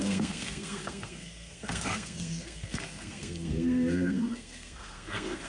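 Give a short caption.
Gaur (Indian bison) bellowing.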